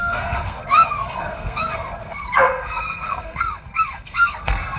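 Black Labrador puppies yelping and whining as they wrestle: a string of short, high-pitched yips, two or three a second, opening with a drawn-out whine and with one rougher, noisier yelp about halfway through.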